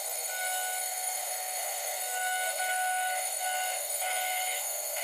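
Milling machine end mill cutting a pocket into an aluminium motorcycle crankcase: a steady hiss with a whistling whine at one pitch that comes and goes, a little louder about halfway through.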